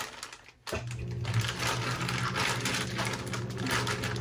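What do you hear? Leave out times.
Plastic zipper storage bag crinkling and rustling as it is handled and sealed shut, with chicken legs in brine inside.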